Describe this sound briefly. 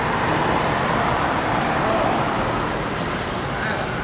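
Street traffic: cars driving past, the noise swelling and fading as each goes by over a steady background of traffic.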